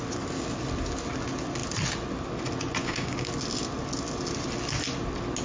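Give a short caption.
Irregular small clicks and ticks of a pry tool and plastic opening picks working around the edge of a cracked iPad 6 digitizer glass, separating it from the frame, over a faint steady hum.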